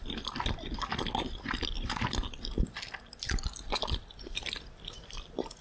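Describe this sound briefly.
Close-miked crunchy chewing and biting of a crispy breaded chicken nugget, a dense run of irregular crackles.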